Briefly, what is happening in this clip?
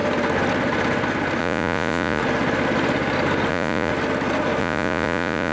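Miniature railway locomotive's small engine running steadily as the train travels along the track.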